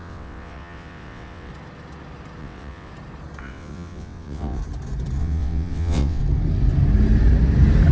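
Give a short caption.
Car driving, heard from inside the cabin: steady low road and engine rumble.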